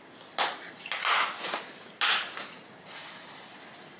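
Hand-held pepper grinder being twisted over a salad: three short crunching grinds of peppercorns in the first couple of seconds, the middle one the loudest.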